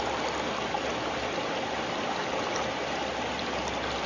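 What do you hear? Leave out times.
Steady rush of water pouring from a return pipe into a large fish tank.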